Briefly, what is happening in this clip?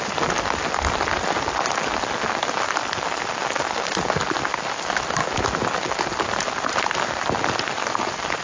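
Heavy rain falling on a plastic tarp stretched over a tent: a dense steady hiss with many sharp drop ticks.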